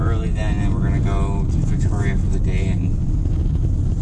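Steady low road and engine rumble inside a moving car's cabin, with a woman talking over it.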